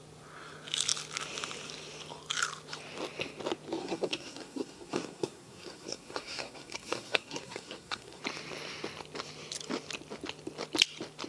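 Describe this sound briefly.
Crunching and chewing of crispy fried onion rings: an irregular run of sharp, crisp crackles as each bite is chewed.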